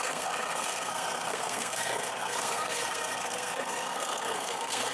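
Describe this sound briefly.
Motor cruiser's engine running steadily, with a faint rattle.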